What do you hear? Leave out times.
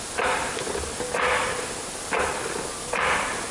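Massey Ferguson 135 rear axle shaft turned by hand at the hub while its bearings are drawn in, so the rollers seat.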